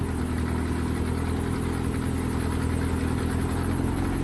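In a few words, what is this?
aircraft engine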